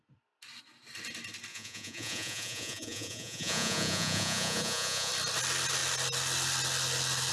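Cordless power tool running and cutting into drywall to widen the hole for an electrical box. It starts about half a second in and gets louder under load a few seconds later, holding steady after that.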